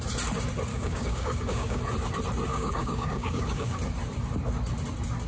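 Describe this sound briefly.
Labrador retrievers panting close by, a steady quick breathing.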